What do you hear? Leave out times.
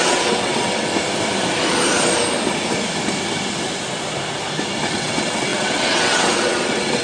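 Class 390 Pendolino electric train passing close by at low speed, its wheels running over the rails, with a few brief high squeals.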